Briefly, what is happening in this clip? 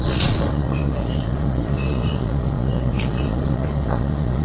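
Person eating spaghetti carbonara close to the microphone: chewing and wet mouth sounds, with scattered sharp clinks of a metal fork on a ceramic bowl, over a steady low hum.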